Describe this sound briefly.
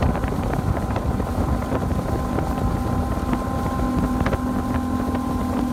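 Speedboat outboard engines running steadily at high speed, a constant droning hum, with water rushing and wind buffeting the microphone.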